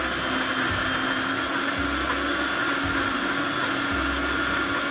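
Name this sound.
mixer grinder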